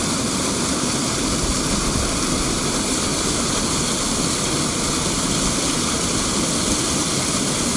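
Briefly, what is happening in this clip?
Water pouring from culvert pipes into a small stream, a steady loud rush of falling and churning water.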